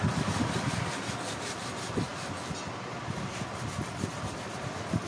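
A metal pipe rubbed back and forth on a concrete floor to grind it down, in repeated scraping strokes, with a few light knocks.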